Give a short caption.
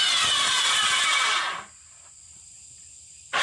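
Handheld circular saw cutting along a long wooden board, its motor pitch dipping and rising as the blade takes the load. The cutting runs in three stretches.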